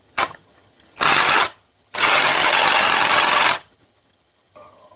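Cordless impact wrench hammering on the front driveshaft's E12 Torx bolts through a socket extension. It fires three times: a brief blip, a half-second burst, then a longer run of under two seconds.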